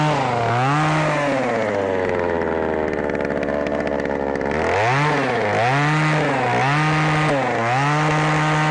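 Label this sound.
earth auger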